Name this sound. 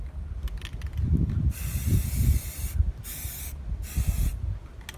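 spray can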